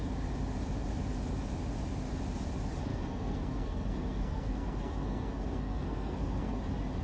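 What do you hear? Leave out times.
Indian Railways diesel locomotive's engine running with a steady heavy drone.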